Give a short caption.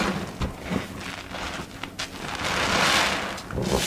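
Soap-soaked blue sponges squeezed and kneaded in thick lather by gloved hands: wet squishing and squelching of foam, coming in repeated swells with brief lulls.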